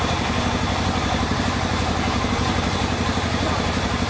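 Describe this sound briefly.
Large vertical band saw running steadily as its blade rips lengthwise through a crooked teak slab: a constant machine hum.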